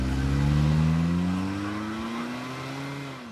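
Small car's engine accelerating hard away, its pitch climbing steadily through one gear, then dropping at an upshift near the end, the sound fading as the car pulls into the distance.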